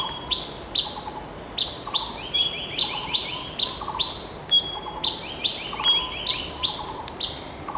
水上, TaoMi Li, Puli Township - Birds singing
Birds singing, face the woods
Zoom H2n MS+ XY